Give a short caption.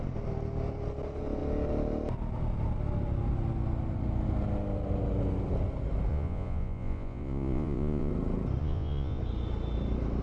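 Bajaj Dominar 400's single-cylinder engine heard from the rider's seat at road speed, its pitch climbing and falling several times as the rider accelerates and shifts.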